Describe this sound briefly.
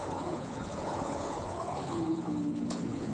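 Slot cars racing on the track: their small electric motors whine, rising and falling in pitch as the cars speed up and slow for corners.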